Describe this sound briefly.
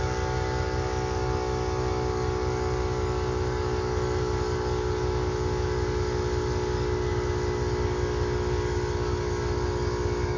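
A MaxiTrac 300 LPM 12-volt air compressor system runs with a low, steady drone while filling a flat tyre through a long air hose.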